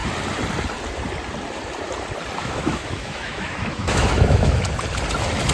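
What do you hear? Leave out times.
Small waves washing on a sandy beach shore, with wind rumbling on the microphone.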